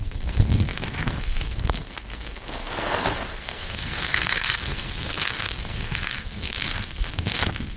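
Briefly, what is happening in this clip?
A heap of small dry soap cubes crunching and crumbling as hands squeeze and rake through handfuls of them, in repeated uneven surges.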